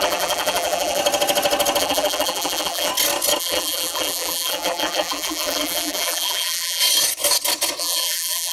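Gouge cutting a spinning green (wet) oak blank on a wood lathe: a rapid, even clatter of the tool meeting the turning wood, with chips spraying off.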